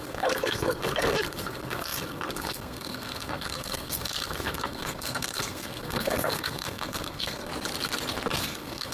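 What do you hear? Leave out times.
Handling noise from hands working on a board speaker enclosure and its wiring: irregular small clicks, taps and rustling.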